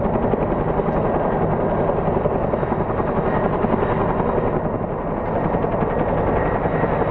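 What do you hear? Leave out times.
Bell 212 helicopter in flight, its main rotor beating rapidly and steadily over the turbine engines.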